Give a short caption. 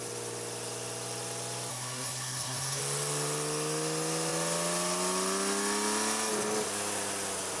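Honda CBX1000's air-cooled inline six-cylinder engine through a loud aftermarket Marving exhaust, ridden under load.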